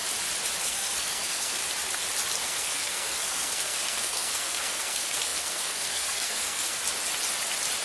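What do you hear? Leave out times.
Steady rain: a dense, even hiss made of countless small drop hits, with a faint low rumble coming and going underneath.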